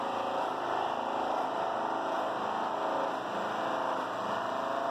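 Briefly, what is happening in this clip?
Handheld power polisher running steadily with its pad pressed against a truck drive wheel's polished aluminium rim, during the first-cut stage of polishing. The whine wavers slightly as the pad is worked over the metal.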